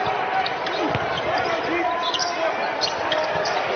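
Basketball game arena sound: a basketball bouncing on the hardwood court, heard against a steady background of crowd noise in a large hall.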